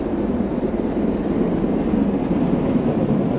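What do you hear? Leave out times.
Steam-hauled passenger train (LMS Stanier 8F 2-8-0 steam locomotive and its coaches) approaching and running past.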